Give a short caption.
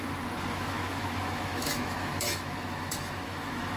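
Metal spatula stirring pork in a wok, scraping and clinking against the pan in irregular knocks, most of them in the first two-thirds, over a steady frying sizzle.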